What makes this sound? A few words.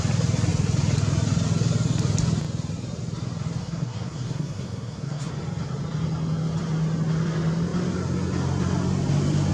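engine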